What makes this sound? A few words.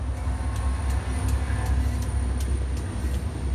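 freight train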